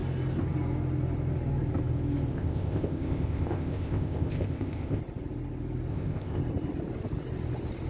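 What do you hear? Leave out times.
Kato crawler excavator's diesel engine running steadily under working load as the arm and bucket move soil, heard from the operator's cab.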